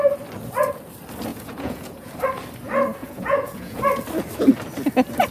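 4½-week-old puppies yapping as they play-fight: short yaps about twice a second, turning to quicker, higher yips in the last couple of seconds.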